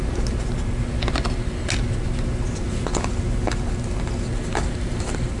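Scattered light clicks of a stack of glossy trading cards being flipped through by hand, about a dozen irregular ticks over a faint steady low hum.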